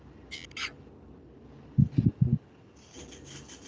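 Rustling and scraping with a few low bumps, like something being handled close to an open microphone on a video call. A short rustle comes about half a second in, a quick cluster of bumps around two seconds, and a run of scratchy rustles near the end.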